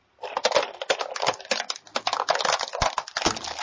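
Hard plastic toy buses cracking and snapping as a car tyre crushes them: a dense, irregular run of cracks that starts about half a second in and stops just before the end.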